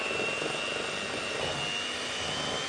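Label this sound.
hand mixer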